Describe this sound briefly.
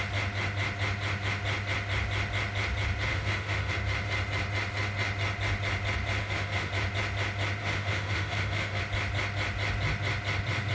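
Helifan BHF04 small ceiling fan running at speed: a steady whooshing hiss from the spinning blades that pulses rapidly and evenly, over a low motor hum.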